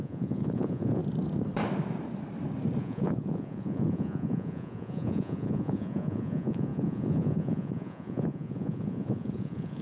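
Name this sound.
naval gun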